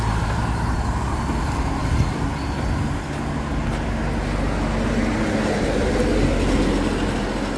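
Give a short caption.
Motor vehicles passing on a road.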